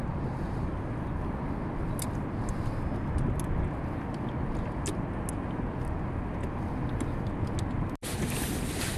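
Steady wind rumble on the microphone over water around a fishing kayak, with faint scattered ticks; the sound drops out for an instant near the end.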